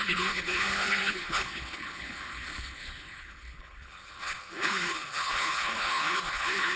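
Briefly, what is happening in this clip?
1993 Honda CR125 two-stroke motocross engine revving hard and backing off again and again as it is ridden around the track, with the throttle closing for corners several times. Heavy wind and engine noise fill the higher range.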